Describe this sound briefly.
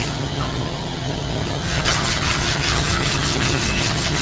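Chalkboard being wiped clean by hand.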